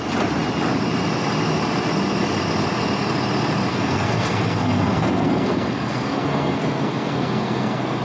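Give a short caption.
Freightliner M2 garbage truck's diesel engine idling while the KANN recycler's hydraulic lifter tips a cart of glass.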